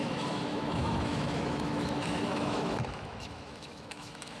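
Arena crowd applauding and cheering for about three seconds, then cut off suddenly. After that come a few sharp clicks of a table tennis ball off bats and table in a rally.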